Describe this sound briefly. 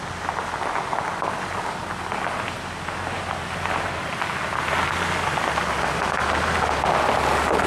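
Car tyres crunching over a gravel road as an SUV rolls slowly in.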